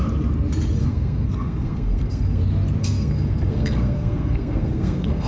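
Metal spoon and fork clinking against a ceramic plate of soto, a few sharp clinks, over a steady low background rumble. A louder dull thump comes near the end.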